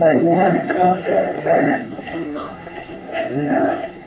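A person talking, heard played back through the speaker of a screen showing a camcorder film.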